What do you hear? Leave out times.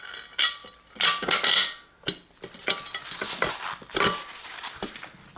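Small metal bolts clinking and knocking as they are handled and set into the bolt holes of a three-piece wheel rim: a dozen or so irregular clinks, some ringing briefly.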